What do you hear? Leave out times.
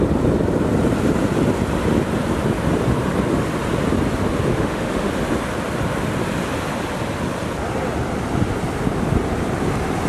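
Ocean waves breaking and rolling in as a steady low rush of surf, with wind buffeting the microphone.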